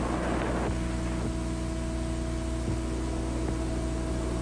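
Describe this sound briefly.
Steady drone of aircraft engines overhead.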